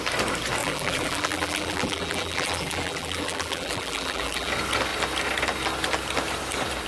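Rapid mechanical clicking and rattling of a crank handle winding a caravan's corner steady legs, over a steady low hum.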